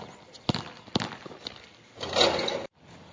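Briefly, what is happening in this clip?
A basketball dribbled on a hard court: a string of separate bounce thuds mixed with sneaker steps, at an irregular pace, cut off completely for a moment several times.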